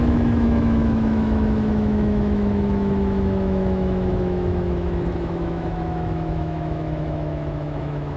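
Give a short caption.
BMW S1000XR's inline-four engine through an Akrapovic exhaust with the dB-killer fitted, on an engine still in break-in. It starts at a steady cruise.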